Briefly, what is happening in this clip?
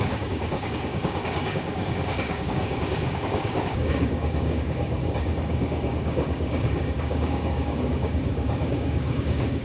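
A passenger train coach running at speed, heard from inside the coach.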